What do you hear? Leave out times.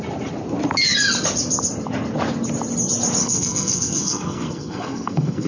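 Birds chirping and calling, with short curving calls and bursts of fast, high trills, and a few light knocks of small wood pieces being set down on a wooden workbench.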